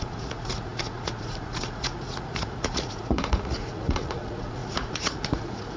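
A deck of oracle cards being shuffled by hand: a steady patter of soft card flicks, with a few sharper snaps in the middle and toward the end.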